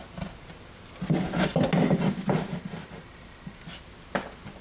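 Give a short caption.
Pencil scratching on drywall along the edge of a torpedo level held to the wall.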